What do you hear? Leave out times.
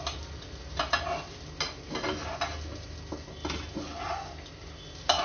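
Egg omelet with bread slices sizzling in oil in a flat tawa, while a flat steel spatula scrapes and clicks against the pan in short irregular strokes as it is worked under the omelet to loosen it for turning.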